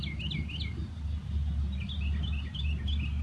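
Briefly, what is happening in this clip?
Small birds calling in runs of short, quick, downward-slurred chirps, three bursts of several notes each, over a steady low rumble.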